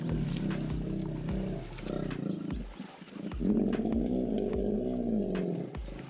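Hippopotamuses roaring: a string of deep, rumbling calls, the longest and loudest one, rising and falling in pitch, coming a little past halfway. These are the sounds of displeased, aggressive hippos squaring off against each other.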